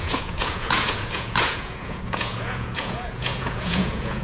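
Footsteps on a gravel path, about two steps a second, as a player walks forward cautiously.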